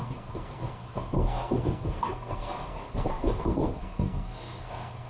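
Boxer puppy playing on a carpeted floor: irregular knocks and scuffling thumps in two flurries, the loudest about three and a half seconds in.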